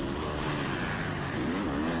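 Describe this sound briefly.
Husqvarna motocross bike's engine heard from on board, revving up and down continuously as it is throttled and shifted around a dirt track, with rising and falling pitch sweeps.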